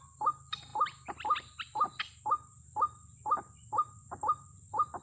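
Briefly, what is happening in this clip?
White-breasted waterhen (ruak-ruak) call.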